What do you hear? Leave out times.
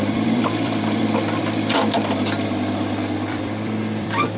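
Kubota KX016-4 mini excavator's three-cylinder diesel engine running steadily as the machine digs, with several sharp clanks and knocks from the bucket and hydraulic arm.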